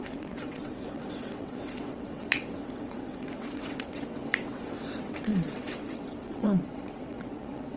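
Close-up eating sounds: chewing and fingers squishing and picking through rice and chicken in green chili sambal on paper, with a few small sharp clicks. Two brief low vocal sounds from the eater come in the second half.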